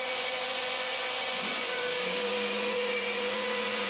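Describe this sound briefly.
Craftsman 2 hp router on a CNC Mogul machine running at a steady high whine while a tapered ball-nose bit cuts into a cedar fence picket. A lower motor whine starts and stops several times with short slides in pitch as the machine moves.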